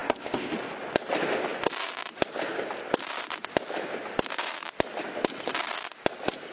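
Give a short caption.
Compound firework cake firing continuously: a dense run of launch shots and bursting shells over a steady crackling hiss.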